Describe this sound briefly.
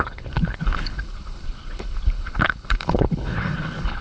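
Water sloshing and splashing against a waterproof action camera bobbing in and out of the surface.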